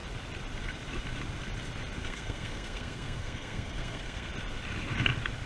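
Steady low rumble of a mountain bike rolling along a paved road, with wind on the handlebar-mounted GoPro's microphone, and a few light clicks about four and a half seconds in.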